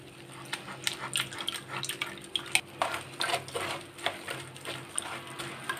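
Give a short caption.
A wooden spoon stirring and pressing wet pomegranate pulp in a fine metal mesh sieve, with the juice dripping into a glass bowl below: quiet, irregular wet clicks and scrapes.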